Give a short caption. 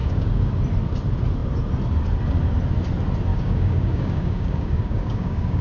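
Steady low rumble of vehicle noise in a city, with a few faint clicks.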